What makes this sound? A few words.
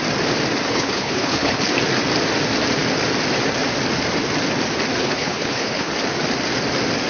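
rain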